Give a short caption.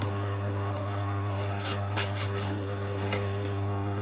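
A steady machine hum with a few short metal clinks while a carbide end mill is fitted into a milling machine spindle and tightened with a spanner.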